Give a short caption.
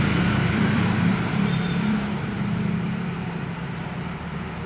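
Road traffic.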